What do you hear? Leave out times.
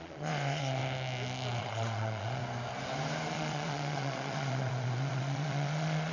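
Hillclimb race car engine running hard up the hill, its pitch rising and dropping again and again as it revs through gear changes.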